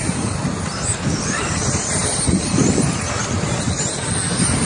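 R/C dirt oval sprint cars racing round the track: several high-pitched motor whines rising and falling as the cars speed up and pass, over a constant low rumble.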